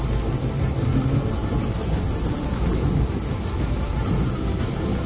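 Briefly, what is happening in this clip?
Custom-built 52 V electric mini dirt bike being ridden along tarmac: a steady low rumble of wind and tyre noise, with no engine note.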